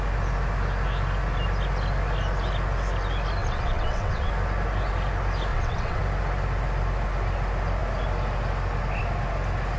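Steady low outdoor rumble with faint, scattered high chirps of small birds over it, most of them in the first half.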